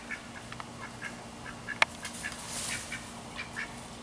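Pekin ducks giving many short, soft quacks and chatter as they forage, with one sharp click about halfway through.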